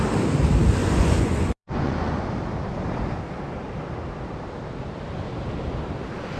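Lake Superior waves breaking and surging against a rocky shoreline in strong wind, a loud, dense rush that cuts off suddenly about two seconds in. After that comes a quieter, steady rushing background.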